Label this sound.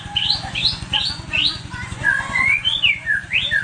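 songbird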